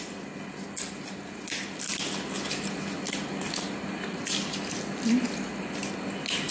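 Eating by hand: quiet chewing and wet mouth sounds, with scattered small clicks and squishes of fingers picking fish flesh from the bones and pressing rice.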